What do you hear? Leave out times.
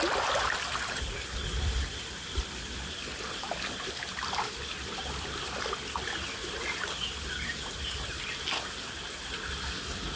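Small waves lapping and trickling against shoreline rocks, faint.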